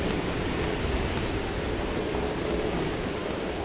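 Falcon 9 rocket's nine first-stage engines heard from the ground during ascent: a steady low rumble with faint crackling.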